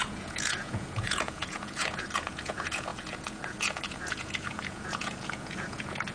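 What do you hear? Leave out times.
A small dog chewing a piece of raw cucumber: a quick, irregular run of crisp crunches.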